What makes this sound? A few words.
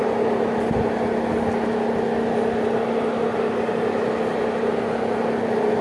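machine hum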